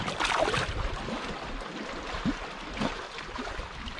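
A short splash of water at the side of a fishing kayak about half a second in, as a hand comes up out of the lake after releasing a bass, then a few light gurgles and drips of water against the hull.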